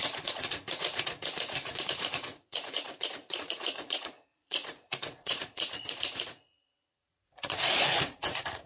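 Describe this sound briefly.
Typing on a 1966 Singer Professional T-62 manual typewriter (a rebadged Royal Safari): runs of quick key strikes, each typebar clacking against the platen, broken by short pauses.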